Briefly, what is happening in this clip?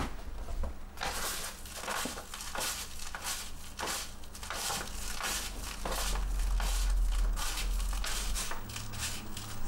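Sheets of paper rustling and crinkling in a person's hands, a quick irregular run of crackles over a low steady room hum.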